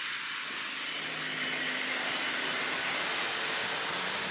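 Steady rushing noise with a low engine hum that comes in about a second in and rises slightly in pitch near the end: a road vehicle going by.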